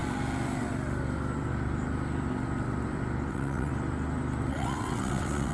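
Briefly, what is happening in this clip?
A small electric motor whines up and down several times, each time rising in pitch, holding briefly and falling away, over a steady low rumble.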